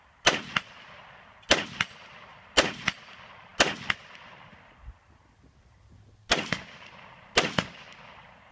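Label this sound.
rifle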